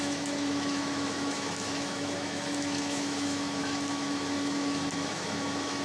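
A steady electrical hum, with faint soft scrapes and light ticks of a silicone spatula working sticky yeast sponge out of a glass bowl into a steel mixing bowl.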